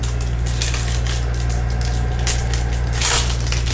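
Foil trading-card pack wrapper crinkling and being torn open, with cards sliding against each other, in a run of short crackles and one louder crackle about three seconds in. A steady low hum sits underneath.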